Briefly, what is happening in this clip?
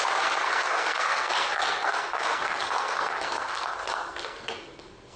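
Audience applause.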